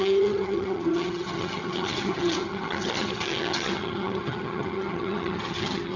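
Plastic wrapping on children's board books rustling and crinkling as they are handled, loudest about three to four seconds in, over a steady low hum.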